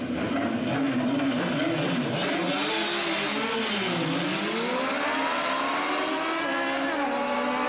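Drag-racing motorcycle engine blipped up and down on the start line, then launched and accelerating hard down the strip, its pitch climbing steadily with a gear change about six and a half seconds in.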